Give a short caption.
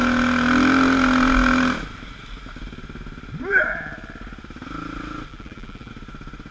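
Dirt bike engine running under the rider, the throttle opening and easing off over the trail.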